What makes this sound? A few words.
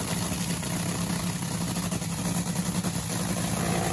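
dragster engine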